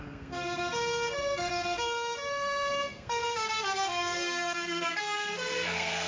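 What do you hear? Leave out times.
Basuri 'telolet' multi-tone bus horn playing quick tunes of stepped notes.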